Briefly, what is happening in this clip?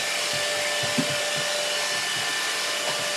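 Several robot vacuums running at once on a hardwood floor: a steady whirring hiss with a few held fan tones, broken now and then by short knocks and clicks.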